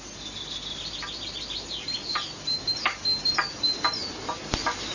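Wooden semantron (simandron), a long plank beaten with a wooden mallet: single knocks from about a second in, coming faster and closer together, the call to the monastery's liturgical service. High chirping runs through it.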